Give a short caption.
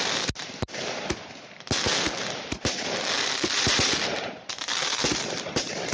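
Category F2 consumer fireworks going off.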